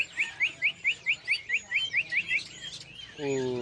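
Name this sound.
songbird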